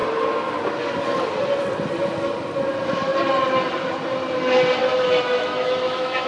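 GP2 race cars' 4.0-litre V8 engines running at high revs elsewhere on the circuit: a continuous engine note whose pitch rises and falls slowly, with a few quick higher pitch changes near the end.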